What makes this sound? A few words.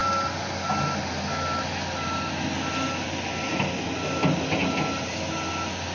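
reversing alarm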